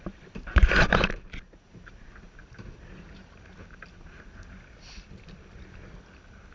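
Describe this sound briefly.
Kayak paddling on a river: water swishing around the paddle and hull.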